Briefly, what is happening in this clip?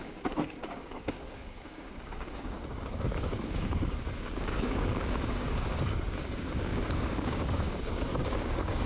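Wind buffeting an action camera's microphone as a mountain bike rides down a forest trail, with tyre noise on dirt and leaves and frequent rattling knocks from the bike over bumps.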